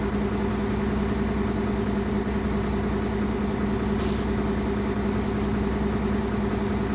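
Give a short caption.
New Flyer D40LF transit bus's Cummins ISC engine idling, heard from inside the passenger cabin as a steady hum with a low drone.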